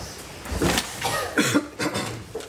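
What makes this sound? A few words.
movement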